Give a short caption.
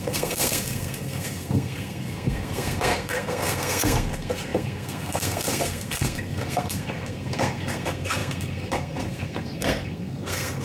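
A cardboard trading-card box being handled and opened: flaps bending, and foil packs being pulled out and set down, with scattered light taps and rustles.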